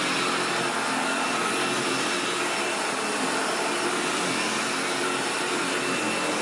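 Sebo BS36 commercial upright vacuum cleaner running steadily, its motor and spinning brush roll making a constant drone.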